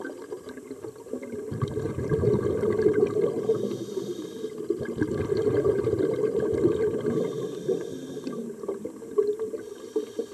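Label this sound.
diver bubbles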